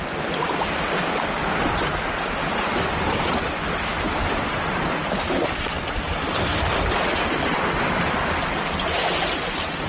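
Sea water washing steadily against a breakwater, swelling a little about seven seconds in, with a few faint clicks.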